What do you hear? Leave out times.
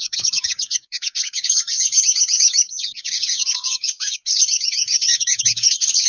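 Male olive-backed sunbirds singing: long, fast, high-pitched chattering trills in phrase after phrase, with short breaks between them.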